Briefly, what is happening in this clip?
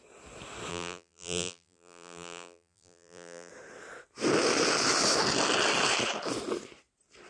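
A person with a congested nose sneezing: short bursts and catching breaths in.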